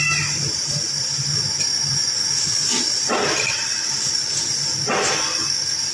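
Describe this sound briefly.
Chicken kofta balls frying in hot oil in a pot.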